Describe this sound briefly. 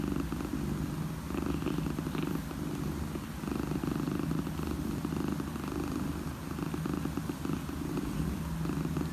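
Domestic cat purring.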